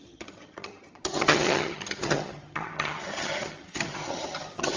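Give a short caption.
Plastic side panel of an HP LaserJet M234 printer being pried off with a flat screwdriver.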